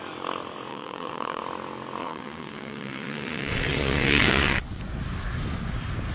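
A motor runs with a steady drone. About three and a half seconds in, the sound switches to a brief rushing noise that cuts off sharply, then a heavy rumble of wind buffeting a camera microphone moving along a road on a bicycle.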